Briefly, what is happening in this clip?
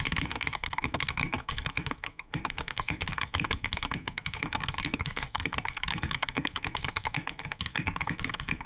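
Typing sound test on a Noir Gear Timeless 82 mechanical keyboard, stock except for Feker Matcha switches: a fast, continuous stream of keystrokes. A few strokes open it.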